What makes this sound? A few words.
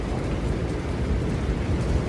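wind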